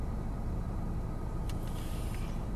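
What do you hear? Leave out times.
Steady low hum inside a car's cabin.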